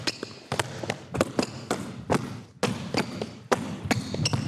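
A basketball being dribbled hard on an indoor court floor: repeated sharp bounces, about three a second.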